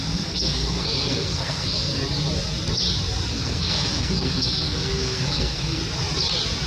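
A bird chirping over and over, short high calls every half second to a second, some louder than others, over a faint steady outdoor background.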